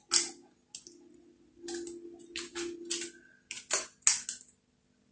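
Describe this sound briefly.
Metal spoon smoothing a soft cottage cheese and rice mixture in a parchment-lined baking pan: quiet, irregular clicks and scrapes as the spoon pats and drags across the mixture and paper.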